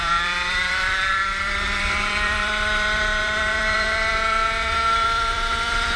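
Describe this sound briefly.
Go-kart engine heard from onboard, its pitch dropping as the kart slows into a corner and climbing as it accelerates out.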